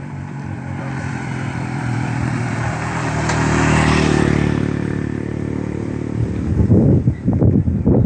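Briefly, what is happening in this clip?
A motor vehicle approaches and passes close by.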